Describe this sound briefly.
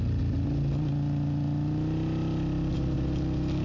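Aprilia RSV sportbike engine heard from on board at full track speed, revs climbing and falling through the gears.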